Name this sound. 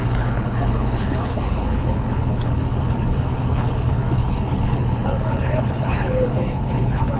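car engine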